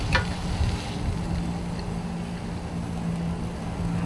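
Meat cooking on a tabletop grill: a faint steady hiss over a steady low hum, with one sharp metal click about a third of a second in as tongs touch the grill.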